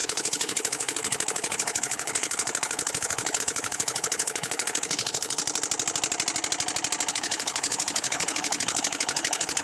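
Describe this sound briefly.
A boat's engine running steadily under way, with a rapid, even knocking beat.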